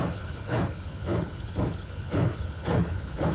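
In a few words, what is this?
steam locomotive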